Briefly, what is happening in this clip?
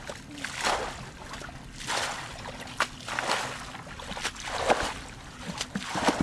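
Muddy water being bailed with a plastic bucket: a swishing splash each time it is scooped up and thrown out.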